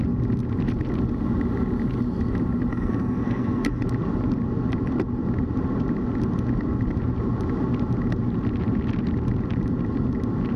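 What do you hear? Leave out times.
Steady running noise of a moving vehicle on the road: an unbroken hum with a rumble of road and wind noise underneath, even in level throughout.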